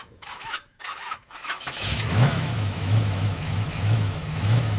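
A car engine is cranked with short, uneven bursts, catches about two seconds in, and settles into a steady, deep idle with a slight pulse.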